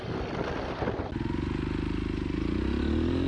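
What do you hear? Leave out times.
Dirt bike engine under way, its pitch repeatedly climbing as the rider accelerates and dropping at each gear change.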